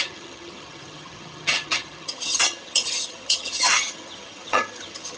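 Metal spatula scraping and clanking against a large metal cooking pan as food is stirred: about ten irregular, sharp scrapes and knocks, the loudest near the middle.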